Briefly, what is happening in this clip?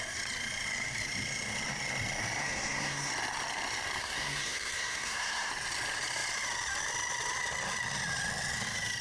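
Battery-powered TrackMaster Harvey toy train engine running along plastic track pulling a coach.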